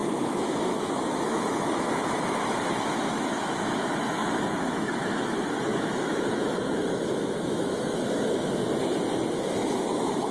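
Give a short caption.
Ocean surf breaking on a sandy beach: a steady, unbroken rush of waves.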